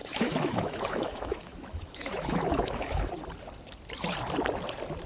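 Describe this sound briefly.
Double-bladed kayak paddle strokes.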